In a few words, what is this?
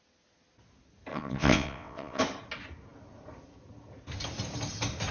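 dishwasher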